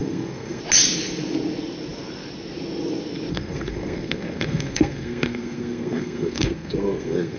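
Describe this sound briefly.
Golf driver striking a ball off the tee.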